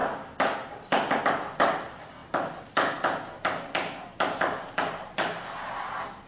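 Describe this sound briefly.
Chalk writing on a blackboard.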